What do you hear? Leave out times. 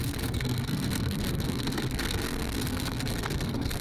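Mountain bike riding a dirt singletrack, heard through a bike-mounted camera: steady, loud wind buffeting on the microphone and low rumble from the tyres and frame on the rough trail, with a few small knocks.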